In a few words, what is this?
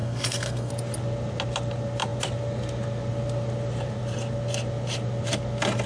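laptop parts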